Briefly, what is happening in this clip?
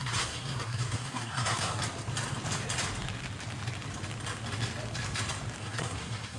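Steady rain, with irregular drops and drips tapping sharply, over a low steady hum.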